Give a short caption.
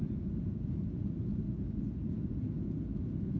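Steady, loud low rumble of an airliner in flight heard from inside the passenger cabin: engine and airflow noise.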